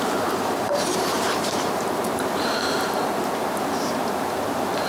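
A wooden spoon scraping and rubbing in a skillet as food is served onto a plate, with one sharp clink about a second in, over a steady faint hiss.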